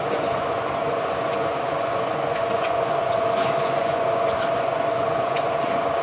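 Hand-eating sounds: fingers mixing and scooping rice in steel plates, with soft squishing and a few light clicks against the steel, over a steady electrical-sounding hum.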